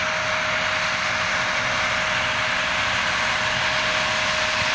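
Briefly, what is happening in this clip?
Airbus A320 jet engines on final approach and landing.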